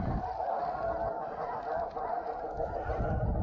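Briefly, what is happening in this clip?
Dense, continuous chorus of snow goose honks, many birds calling at once, with wind buffeting the microphone in gusts.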